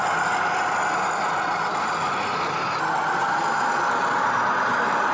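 Radio-controlled model Fendt tractor running with a steady, engine-like whine that dips in pitch about two and a half seconds in.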